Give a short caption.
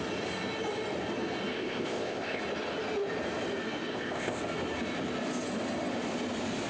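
Covered hopper cars of a grain train rolling past, steel wheels clicking over the rail joints in a steady rumble, with a thin squealing ring from the wheels at times.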